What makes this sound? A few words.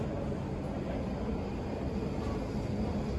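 subway train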